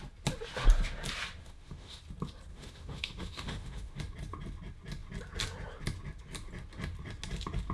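A sharpened flathead screwdriver scraping and picking into a birch log in short, quick strokes: a dense run of small scratches and clicks, with a low bump about half a second in.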